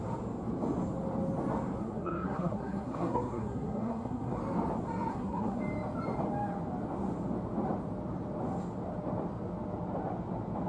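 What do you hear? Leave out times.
Electric train running steadily, heard from inside the carriage: a continuous rumble of wheels on the rails, with brief, faint high wheel squeals here and there.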